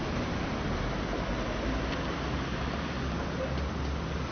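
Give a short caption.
Street traffic at a junction with a steady low engine rumble as an articulated city bus drives through.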